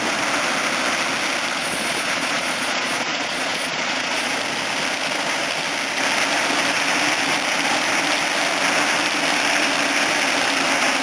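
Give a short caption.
Claas Lexion 540 combine harvester running as it harvests maize: a steady din of engine and threshing machinery.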